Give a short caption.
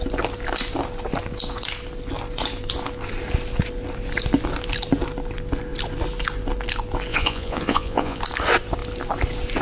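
Close-miked eating of a large tiger prawn: the shell cracking as it is peeled apart by hand, with biting and chewing in a steady stream of small crackles and clicks. A faint steady hum runs underneath.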